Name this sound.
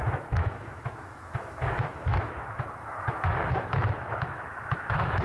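explosive charges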